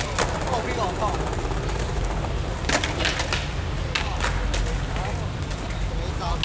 Wanhua, Taipei - Skateboard
A group of young people are skateboarding, Zoom H4n+AKG -C1000s